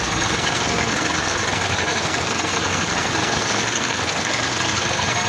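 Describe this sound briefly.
Crane truck's engine running steadily, an even mechanical drone with no change in pace.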